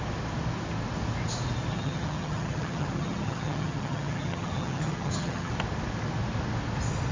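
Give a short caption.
Steady outdoor background rumble, with a few brief high-pitched chirps or clicks scattered through it.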